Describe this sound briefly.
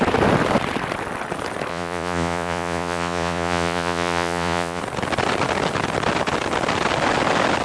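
Loud rush of wind and airflow buffeting a camera microphone mounted under the wing of a Piper Cherokee light airplane as it moves.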